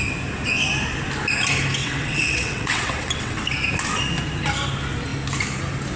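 Badminton rackets hitting a shuttlecock in a rally, a sharp smack about every second, with short high squeaks of shoes on the court floor over the murmur of voices in a large hall.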